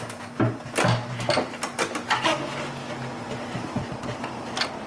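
A plastic intake manifold being worked loose and lifted off a V8 engine, with a string of sharp clacks and knocks as it shifts against the engine and surrounding parts.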